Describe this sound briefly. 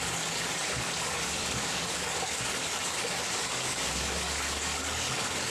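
Small garden waterfall splashing steadily over rocks into a pond, with a few faint clicks.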